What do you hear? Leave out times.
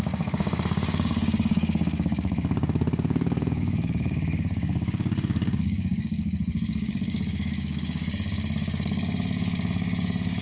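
Aermacchi 250cc Sprint motorcycle's single-cylinder four-stroke engine running steadily, ridden at low speed. The revs rise and fall a few times.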